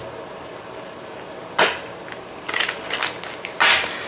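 A tarot deck being handled to draw a clarifier card: a sharp card snap about two seconds in, a few light ticks, then a louder snap near the end.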